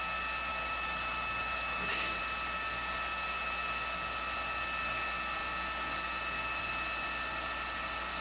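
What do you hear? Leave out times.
Robotic fettling machine's abrasive cut-off disc and spindle motor running with a steady high whine over a low hum.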